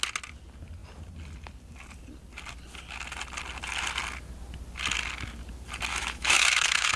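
Toy fire trucks pushed and set down on rough asphalt: gritty scraping of their small wheels and bodies on the surface, in several short bursts, the loudest near the end, with a few clicks at the start.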